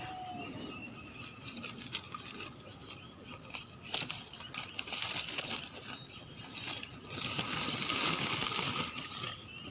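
Clove tree leaves and twigs rustling and crackling as a hand pulls bud clusters toward the phone, over a steady high-pitched drone of insects.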